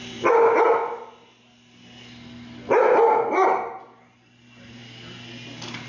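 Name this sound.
dog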